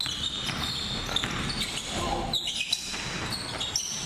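Basketball bouncing on a hardwood gym floor, echoing in a large hall, with short high sneaker squeaks.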